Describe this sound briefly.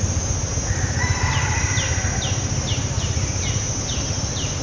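Domestic chickens in the background, with clucking and distant rooster crowing, over a steady high-pitched drone.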